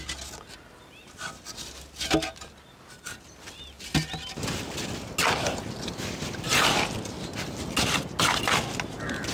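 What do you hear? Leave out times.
Bricklaying by hand: fired clay bricks knocked into place and cement mortar scooped from a metal pan and spread by hand and trowel.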